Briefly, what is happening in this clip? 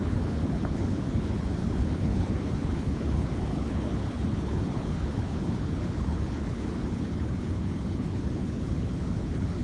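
Ocean surf breaking and washing up over sand and around a rock jetty: a steady, continuous rushing wash with no single crash standing out.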